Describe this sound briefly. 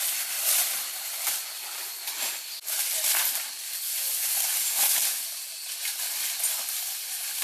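Rustling and swishing of grass and broad leafy stems being pulled and bundled by hand, in repeated bursts. A thin steady high tone runs underneath.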